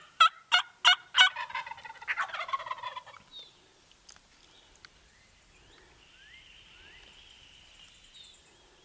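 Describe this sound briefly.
Wild turkey calling loud and close.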